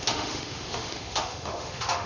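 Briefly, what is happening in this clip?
A small engine running steadily in the background.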